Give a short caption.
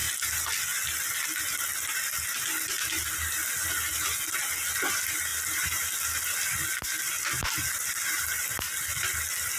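Sliced onions and whole spices frying in hot oil in a cast-iron kadai: a steady sizzle with scattered sharp pops.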